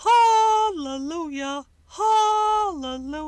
Speech > Solo speech
When something amazing happens to you, whether it be a stroke of luck or an absolutely awesome idea.